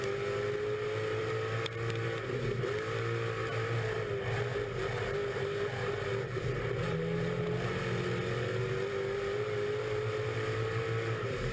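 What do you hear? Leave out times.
Dirt-track race car engine at racing speed, heard from inside the cockpit. It runs hard and loud.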